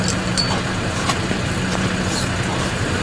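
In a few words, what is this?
engine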